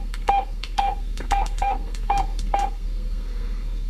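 Keypad beeps from a BTECH DMR-6X2 handheld radio as a UHF frequency is keyed in digit by digit: seven short beeps of a single pitch, each with a key click, ending about three seconds in.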